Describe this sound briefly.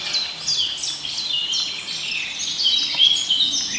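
Woodland songbirds singing in a dense, continuous chorus of overlapping trills and chirps.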